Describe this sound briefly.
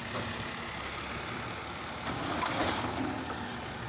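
Automated side-loader garbage truck running, its hydraulic grabber arm lifting and emptying a wheeled trash cart into the hopper.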